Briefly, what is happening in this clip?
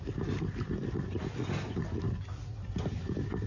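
Wooden pestle mixing and pounding yogurt into wet green chutney in a heavy stone mortar.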